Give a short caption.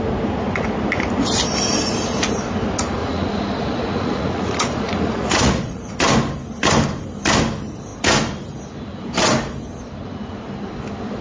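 Senco FramePro 701XP pneumatic framing nailer test-fired into a wooden board, several dozen sharp shots after a short hiss: a few spaced shots first.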